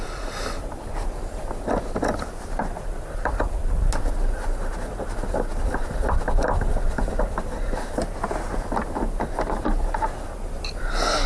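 Phillips screwdriver backing screws out of a plastic cargo shade retaining clip, then the clip worked free by hand: a string of small, irregular clicks and scrapes.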